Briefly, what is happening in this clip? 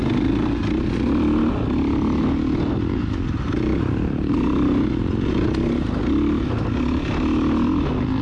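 Dirt bike engine running.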